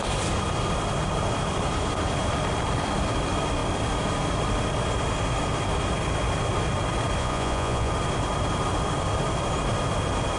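Electric freight locomotive heading a coal train, idling or creeping slowly: a steady rumbling hum with two thin, steady high whining tones over it.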